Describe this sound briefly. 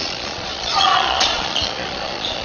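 Badminton rally in a large sports hall.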